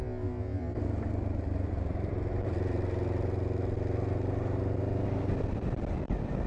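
Motorcycle engine running steadily while under way. About five and a half seconds in, the steady engine note gives way to rougher, uneven noise.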